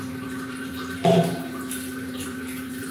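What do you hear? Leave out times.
A soft dough ball dropped into a stainless-steel bowl.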